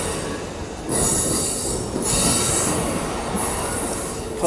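Amtrak Superliner bilevel passenger cars rolling past close by: a steady rumble of wheels on rail with a high hiss that comes and goes about once a second.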